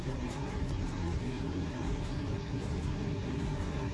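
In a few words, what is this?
background noise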